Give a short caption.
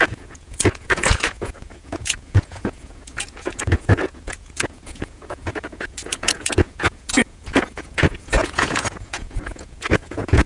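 Irregular clicks, snips and scrapes of hand tools and electrical wire being handled on a tabletop as wire is cut, stripped and crimped.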